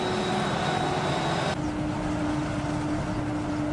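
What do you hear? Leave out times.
Claas self-propelled forage harvester and the tractor running alongside it, working through standing maize, with a steady mechanical hum.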